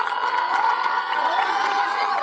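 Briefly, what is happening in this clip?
A crowd of children cheering and shouting in long, high-pitched cries, with scattered claps.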